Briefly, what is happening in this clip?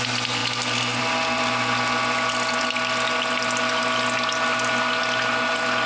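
Norwalk juicer's electric hydraulic press running under load as it squeezes a cloth-wrapped orange.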